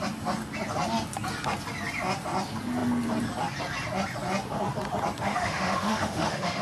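Domestic fowl calling over and over in short, repeated calls.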